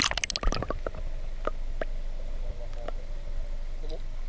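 Action camera plunging into the water: a short burst of splashing and crackle in the first second. It is followed by a muffled underwater rumble with a faint steady hum and a few scattered clicks.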